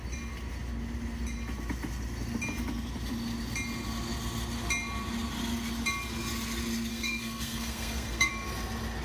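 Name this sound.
freight train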